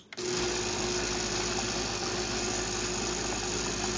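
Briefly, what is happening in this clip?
Countertop blender with a glass jar pulsing on low, its motor pureeing thick cooked butternut squash soup.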